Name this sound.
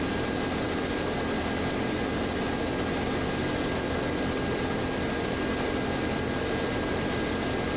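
machinery hum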